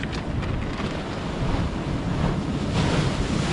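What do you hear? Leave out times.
Ocean surf washing and breaking against a rocky shore.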